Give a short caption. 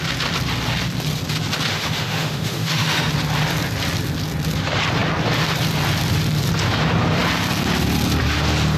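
Dry crumbled red concrete and gravel scooped by hand and poured through the fingers onto the ground: a continuous gritty stream of tiny ticks as the grains fall.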